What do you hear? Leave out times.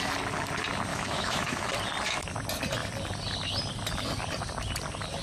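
Irregular ticks and pops from a pot of lentil and vegetable stew bubbling, with birds chirping in short calls.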